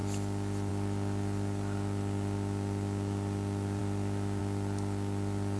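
Steady electrical mains hum with hiss from the recording chain, as loud as the voice around it. A few faint clicks sit on top.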